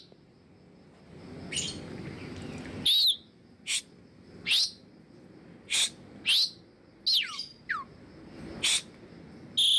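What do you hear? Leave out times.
Javan pied starling (jalak suren) calling: a string of loud, short whistled calls at uneven intervals, some sliding down in pitch.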